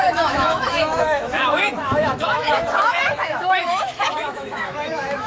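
Several young people's voices talking and calling out over one another in excited group chatter.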